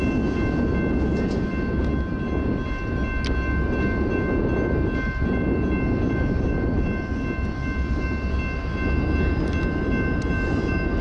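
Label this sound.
crossing bell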